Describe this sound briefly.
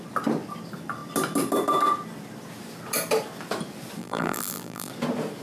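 Kitchen dishes and utensils being handled.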